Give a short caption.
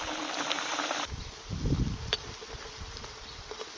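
Jibe goja dough sticks deep-frying in hot oil in a wok, sizzling steadily.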